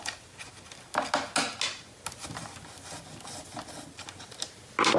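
Hard plastic parts of a robot vacuum being worked loose from the plastic chassis by hand: a few sharp clicks a little over a second in, faint scraping, and a louder clatter near the end.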